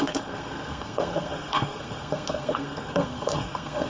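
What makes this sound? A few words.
Lego pieces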